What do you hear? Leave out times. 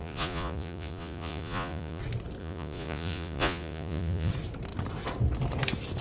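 Burning firewood crackling, with irregular small pops and snaps over a low steady hiss.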